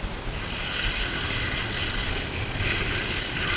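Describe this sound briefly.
Skis sliding over packed snow.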